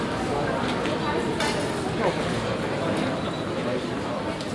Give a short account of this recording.
At the arrival zone of the fair. The sound of people talking, suitcases on rollers, announcements and the fair radio in the morning time. soundmap d - social ambiences and topographic field recordings